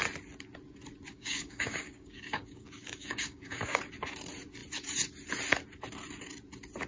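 A stack of small square sheets of thin printed paper being leafed through by hand, each sheet rustling and sliding against the next in short swishes at irregular intervals.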